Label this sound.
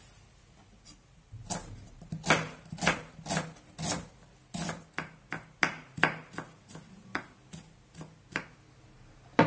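knife chopping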